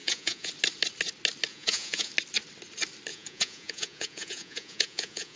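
A sharp folding-knife blade (CIMA MF-15) whittling a wooden stick in quick, short strokes. Each cut is a brief scraping click, about five a second, in an uneven rhythm.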